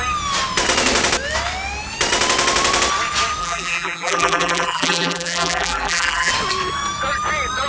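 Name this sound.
siren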